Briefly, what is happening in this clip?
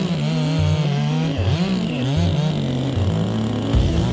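Stihl top-handle chainsaw, a two-stroke, revving up and down several times as it cuts into the trunk.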